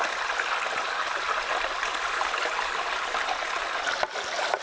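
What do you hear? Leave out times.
Steady rushing of a flowing stream.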